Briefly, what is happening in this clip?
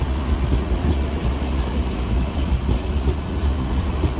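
Passenger train coaches rolling steadily past on the rails, a continuous rumble and clatter of wheels.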